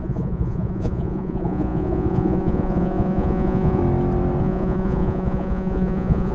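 Chevrolet Camaro SS V8 heard from inside the cabin, accelerating hard in one long gear over a steady road rumble. About one and a half seconds in, the engine note comes up and then climbs slowly and evenly in pitch as the speed builds.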